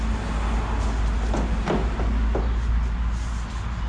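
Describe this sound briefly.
Plastic front bumper cover of a Honda Civic knocking and clacking against the car as it is pushed into place.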